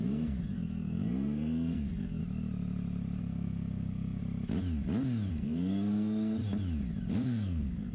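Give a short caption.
Triumph Tiger 800 XC's three-cylinder engine idling through a Black Widow oval aftermarket end can.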